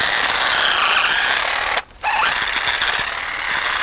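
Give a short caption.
Handheld powered hedge shears running and cutting through leafy hedge growth overhead, the buzz wavering in pitch as the blades bite.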